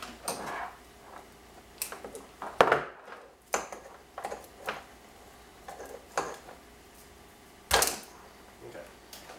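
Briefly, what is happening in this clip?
Hand tools and a wiring harness being handled on a workbench: scattered clicks and knocks as wire cutters and a utility knife are picked up and set down, with rustling of the harness wires between.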